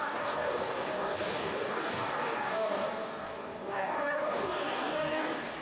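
Voices talking in a large, echoing sports hall, with a table tennis ball clicking off rackets and table during a rally in the first couple of seconds.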